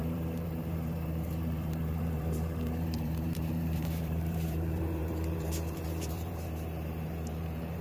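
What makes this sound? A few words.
motor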